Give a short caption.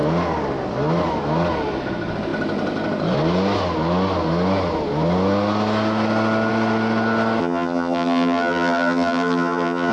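Gas-powered leaf blower running, its throttle repeatedly eased off and opened again so the pitch wavers up and down.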